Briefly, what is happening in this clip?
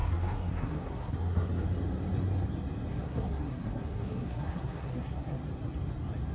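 Busy street ambience.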